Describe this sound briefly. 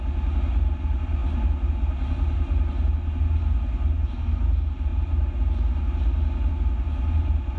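A stopped vehicle's engine idling with a steady low rumble.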